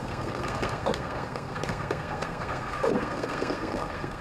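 Clear plastic packaging and a plastic tray being handled, with scattered light clicks, taps and crinkles over a faint steady hum.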